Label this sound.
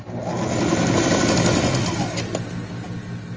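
sewing machine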